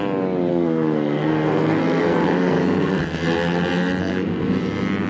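Racing motorcycle engines at high revs as several bikes go through a corner. The pitch drops over the first second or so, then rises and falls again as more bikes come through.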